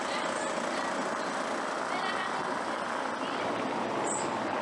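Steady outdoor town ambience, mostly a distant traffic hum, with a few faint short high-pitched calls in the first half and a brief high chirp about four seconds in.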